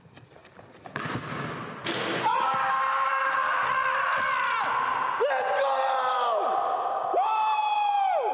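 A few sharp knocks of a basketball, then a man yelling in a gym: several long held shouts, each falling off in pitch at its end, echoing off the hall.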